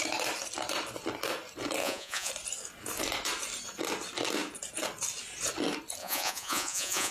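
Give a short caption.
Hard crushed ice bitten and chewed in the mouth.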